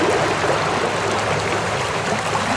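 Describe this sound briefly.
Stream water running.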